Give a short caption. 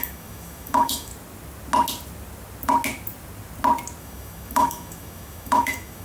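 Tap dripping steadily.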